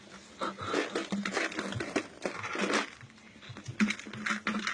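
Puppies chewing and knocking empty plastic bottles about on a concrete floor: plastic crinkling, scraping and clattering in irregular spells, with a short lull in the middle.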